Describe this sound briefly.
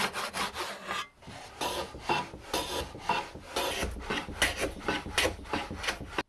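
Brass-backed tenon saw cutting through a wooden board in quick, even back-and-forth strokes, after a few light starting strokes.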